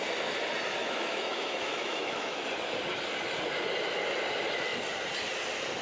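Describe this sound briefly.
An electric-hauled freight train of tank wagons and car-carrier wagons rolls past close by on a curve. Its wheels rumble and rattle over the rails, with thin squealing tones from the wheels.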